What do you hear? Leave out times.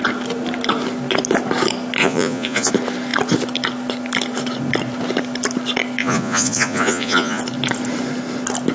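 A person chewing and biting into a slice of pizza close to the microphone, with many short, irregular mouth clicks and crunches of the crust. A steady low hum runs underneath.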